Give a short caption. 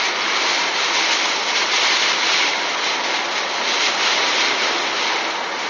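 Heavy rain and spray hissing on a moving car's roof and windshield, with wet-road tyre noise, heard inside the cabin.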